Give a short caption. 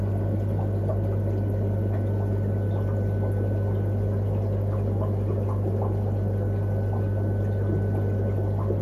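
Aquarium filtration running.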